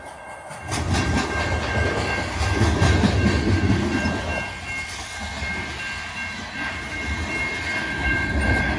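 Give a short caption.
Freight train of covered hopper cars rolling past.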